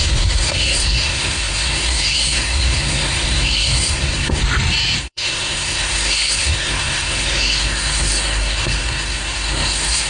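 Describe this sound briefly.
Insects calling.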